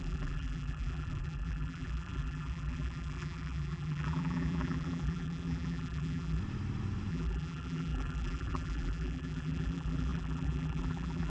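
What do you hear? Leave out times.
Motorcycle engine running steadily, heard from on board a sport bike riding slowly in a group of motorcycles.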